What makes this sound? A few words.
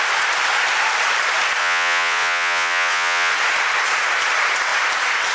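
applause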